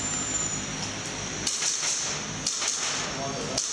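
A handgun fired in a string of sharp shots, several of them in quick pairs, starting about one and a half seconds in.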